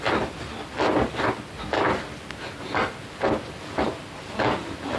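Poodle pawing and digging at a duvet on a bed: short scratchy rustles of the bedding, about two a second.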